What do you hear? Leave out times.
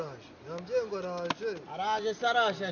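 A voice chanting in short repeated syllables. Three sharp knocks cut through it in the first part.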